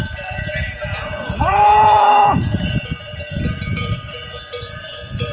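Bells on grazing cattle ringing and clanking on several pitches. A cow gives one long moo about one and a half seconds in, lasting about a second.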